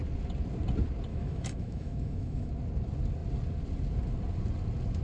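Steady low rumble of a car's engine and tyres driving on a snow-covered highway, heard from inside the cabin, with one sharp click just under one and a half seconds in.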